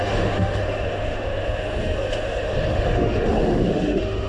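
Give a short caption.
Underwater noise picked up by a submerged camera.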